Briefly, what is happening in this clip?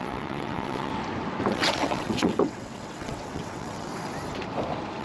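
Steady wind and water noise outdoors.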